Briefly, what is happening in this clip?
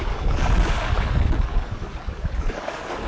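Wind buffeting the microphone in gusts over sea water washing against a rocky shore.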